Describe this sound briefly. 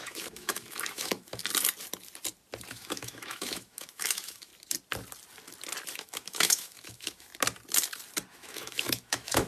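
Thick slime being squeezed, pressed and pulled by hand in a plastic tub: a dense, irregular stream of small pops, clicks and squelches.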